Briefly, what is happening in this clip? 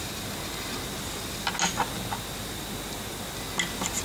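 Small hard-plastic miniature toy pieces clicking and tapping as they are picked up and set down on a table.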